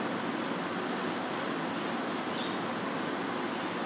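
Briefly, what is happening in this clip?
Outdoor ambience.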